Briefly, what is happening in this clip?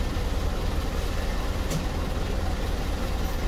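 Airport shuttle bus heard from inside, its engine and road noise making a steady low rumble.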